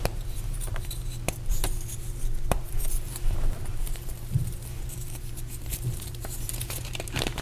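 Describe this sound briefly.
Hands crushing and crumbling lumps of reformed gym chalk between the fingers: a dense, irregular run of crunches and crackles as the pressed chalk breaks into powder. A steady low hum runs underneath.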